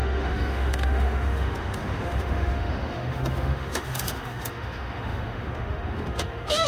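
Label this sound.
vehicle engine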